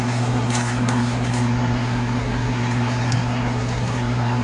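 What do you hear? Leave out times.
Steady low mechanical hum, like a small motor or fan running.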